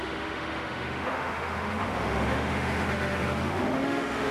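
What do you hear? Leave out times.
Off-road Jeeps crawling over slickrock: a steady mix of engine and wind noise.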